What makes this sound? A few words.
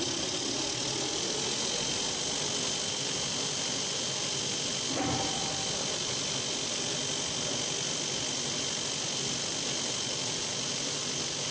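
paper rewinder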